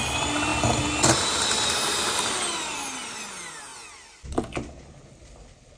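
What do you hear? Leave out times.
Electric hand mixer beating eggs, sugar and mascarpone.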